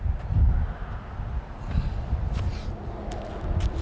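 Wind rumbling and buffeting against the microphone in uneven surges, with a few footsteps on concrete near the end.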